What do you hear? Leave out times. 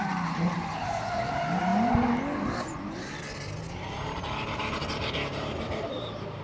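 Drift car's engine revving up and down as it slides sideways, with its tyres squealing and skidding.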